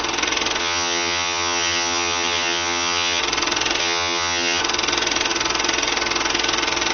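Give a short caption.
A steady, rapid mechanical rattle over a constant hum.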